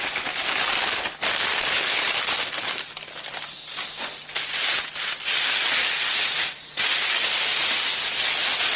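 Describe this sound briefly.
Plastic bag and paper packaging rustling and crinkling in irregular bursts, with a few short lulls, as a heavy parcel is unwrapped by hand.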